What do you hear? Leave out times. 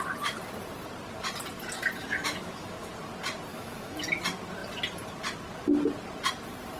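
Liquid trickling and dripping through a small plastic funnel into a part-filled plastic bottle.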